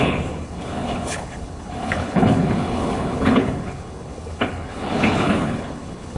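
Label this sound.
blackboard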